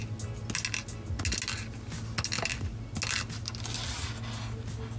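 Scissors snipping thin strands of polymer clay into short sprinkles: a series of quiet snips, about one every three-quarters of a second.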